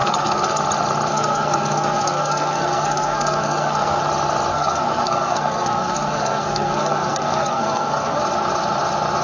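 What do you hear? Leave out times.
Lagun vertical milling machine running steadily while its cutter takes a light 20-thousandths facing pass.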